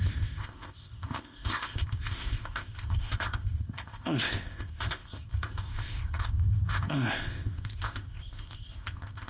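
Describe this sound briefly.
Hands working at parts and plastic fittings in the engine bay of a Ford Maverick: a few sharp clicks and creaks, some sliding down in pitch, over an on-and-off low rumble of handling noise.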